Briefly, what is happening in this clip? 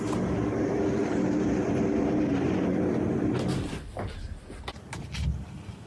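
A faint motor vehicle goes past.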